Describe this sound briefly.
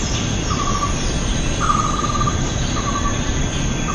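Insects trilling steadily in one continuous high tone.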